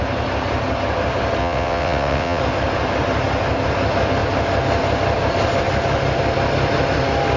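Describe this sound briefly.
S200-class (ČME3-type) diesel locomotive approaching with a freight train, its engine running with a steady low throb under load and getting steadily louder as it draws near.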